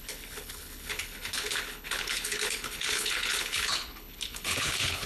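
Crinkling and crackling of a plastic dry-mix pouch being shaken out into a stainless-steel mixer bowl, with light clicks and taps against the bowl.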